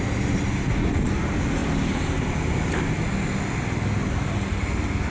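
Long-reach crawler excavator's diesel engine running steadily, a low drone with a few steady tones, as the machine works its boom and bucket.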